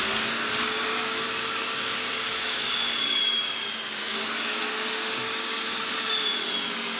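Electric drill mounted upside down under a bench, running steadily as a tapered bit bores into a piece of coconut shell pressed onto it by hand. A motor whine, its pitch sagging slightly at times under the load, sits over a gritty grinding hiss from the shell.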